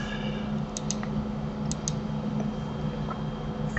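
Two quick pairs of sharp clicks, about a second apart, from a computer mouse or keyboard being worked, over a faint low steady hum.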